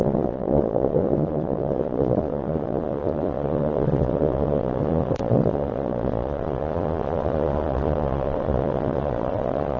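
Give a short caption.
Rainwater runoff rushing and splashing down over rocks in a steep hillside channel, close to the microphone: a steady, loud, low rushing without a break.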